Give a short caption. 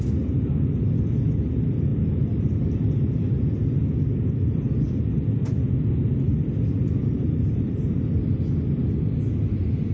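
Steady cabin noise of an easyJet Airbus jet airliner on approach, heard from a window seat: a dense, even low rumble of engines and airflow that holds level throughout.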